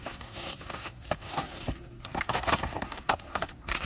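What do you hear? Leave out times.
Trading card box and its foil pack wrapper being torn open and handled: a dense, irregular crackling and crinkling.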